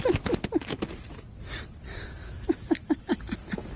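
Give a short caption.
A freshly landed tautog (blackfish) being handled in a plastic kayak, with sharp knocks and slaps as it flops against the hull and rain gear.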